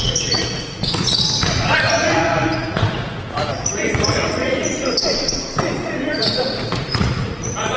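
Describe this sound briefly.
Live basketball game in a gymnasium: the ball bouncing on the hardwood court, short high sneaker squeaks, and players calling out, all echoing in the hall.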